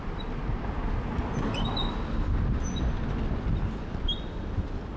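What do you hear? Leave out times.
Street noise while riding a bicycle through a city.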